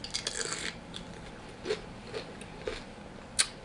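Close-up eating sounds as vegetables are taken and chewed: small wet mouth sounds with scattered sharp utensil clicks, the loudest click a little after three seconds in.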